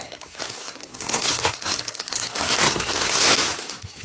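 Packaging being handled and crinkled as it is opened, in irregular rustling bursts that grow louder near the end.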